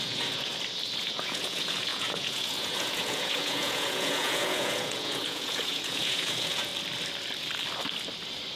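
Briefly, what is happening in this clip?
Water from a hose splashing onto and through the perforated stainless steel drum of a washing machine as it is rinsed clean, a steady splashing with a few knocks.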